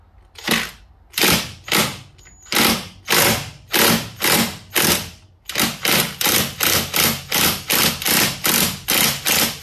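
Ryobi cordless impact wrench working a nut on a motorcycle engine crankcase in about eighteen short trigger bursts, roughly two a second, stopping shortly before the end.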